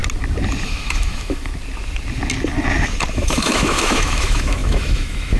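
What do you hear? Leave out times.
Open-sea water lapping against a jet ski's hull, with low wind rumble on the microphone.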